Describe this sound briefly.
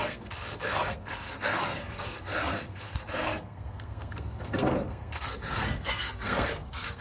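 Round file rasping across the cutter teeth of a chainsaw chain, hand-filed in repeated short strokes.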